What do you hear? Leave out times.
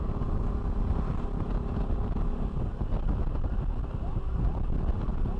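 Steady wind rush and rumble on the microphone from a Honda Revo FI motorcycle riding at speed, with its engine running underneath.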